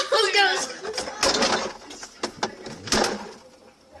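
Children's laughing voices, then two sharp knocks as the refrigerator door is pushed shut on the camera inside. After the knocks the sound goes dull and quiet.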